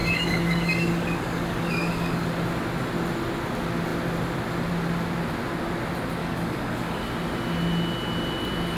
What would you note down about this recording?
in the station platform, Sony PCM D50+ Soundman OKM II